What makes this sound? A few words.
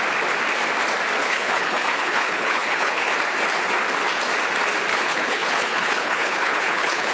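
audience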